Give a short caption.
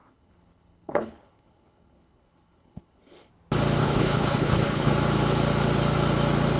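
Homemade band sawmill's 6.5 horsepower gas engine shutting off and winding down with falling pitch.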